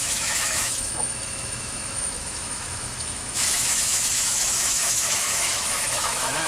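Water spraying under pressure onto the plastic outer cover panels of a ductless mini-split indoor unit, a steady hiss. About half a second in, the hiss turns duller for a couple of seconds, then goes back to full brightness.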